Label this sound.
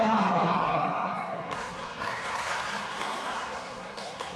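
announcer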